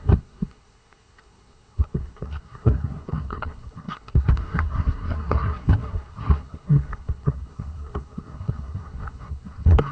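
Irregular low thumps and knocks, a few a second and uneven, with some sharper clicks among them; the hardest thumps come near the start, around the middle and about nine and a half seconds in.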